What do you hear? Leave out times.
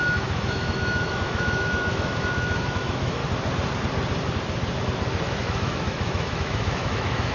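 Air ambulance helicopter running on the ground, its turbine engines and rotor giving a steady loud rumble.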